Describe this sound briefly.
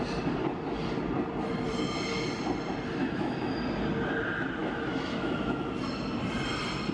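Metro train running along the track in an underground station, a steady rumble with the steel wheels squealing on and off against the rails.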